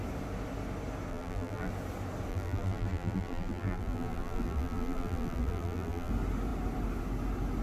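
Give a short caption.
JCB Fastrac tractor engine running under load, heard from inside the cab while driving through floodwater.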